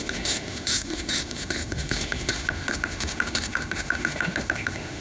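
Paintbrush stirring runny, watered-down acrylic paint in a small plastic paint cup. It scrapes and swishes at first, then from about halfway it knocks rapidly against the cup's sides in quick sharp clicks, several a second.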